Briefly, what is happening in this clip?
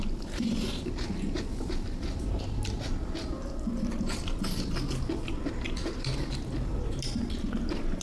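A person chewing a mouthful of rice and beef innards close to the microphone: a continuous run of wet smacking and clicking mouth sounds, with a few sharper clicks here and there.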